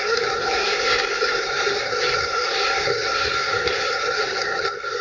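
Chilla batter sizzling in oil on a hot iron tawa while a steel ladle spreads it round in circles, scraping lightly on the pan. A steady high whine runs underneath.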